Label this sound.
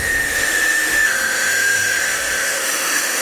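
track saw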